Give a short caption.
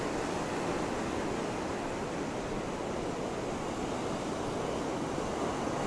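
Ocean surf breaking and washing up the sand.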